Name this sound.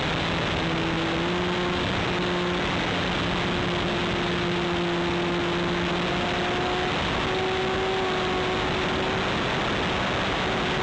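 model airplane engine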